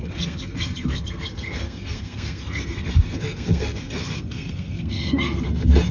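Stiff-bristled brush scrubbing the dirt-caked corner of a window frame in rapid, irregular strokes.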